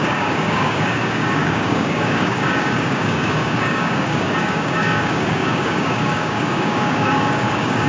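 Rain floodwater rushing fast over a paved stone floor: a steady, unbroken noise of flowing water at a constant level.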